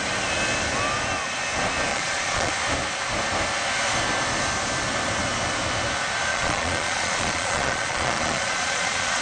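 Shockwave jet semi truck's three jet engines running steadily at high power with afterburners lit while the truck stands still, a loud continuous roar.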